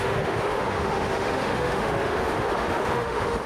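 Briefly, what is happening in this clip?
Steady road and traffic noise from a vehicle moving along a city street, a continuous rumble with no distinct events.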